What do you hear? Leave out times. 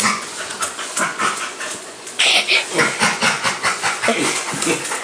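Dog panting and snuffling rapidly during rough play-wrestling, with scuffling on a tile floor.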